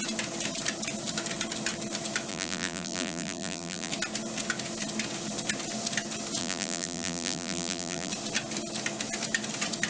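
ProForm treadmill running with a steady motor whine, under fast, uneven clicking and pattering of two corgis' paws on the moving belt.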